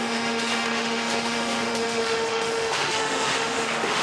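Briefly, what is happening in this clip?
Demolition excavators (a Volvo EC250 and a CAT 374F high-reach) working: diesel engines and hydraulics running under load, with a humming tone that comes and goes as the machines work, over continual clattering and knocking of concrete rubble.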